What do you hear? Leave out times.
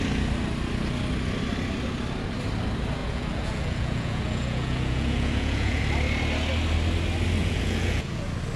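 Vehicles creeping past close by amid a talking crowd.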